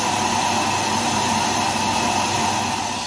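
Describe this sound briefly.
Front-loading washing machine running early in a 40-degree wash: the drum tumbling wet laundry with a steady mechanical hum and swish.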